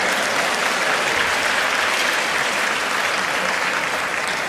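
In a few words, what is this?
crowd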